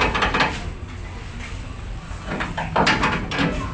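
Short clicks and knocks of metal parts and hand tools being handled during a repair on a tricycle sidecar: a cluster right at the start and another about three seconds in.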